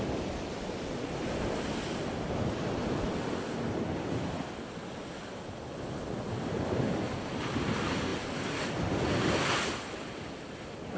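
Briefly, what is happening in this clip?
Storm surf surging against a metal seawall: waves break and wash up the wall in repeated swells.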